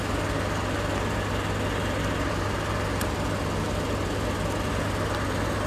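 A steady low hum of room background noise, even throughout, with its weight at the bottom end.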